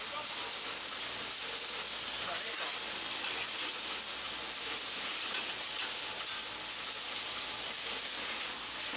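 Packaging-line machinery running: a loud, dense hiss with a rapid, irregular clatter of small clicks throughout.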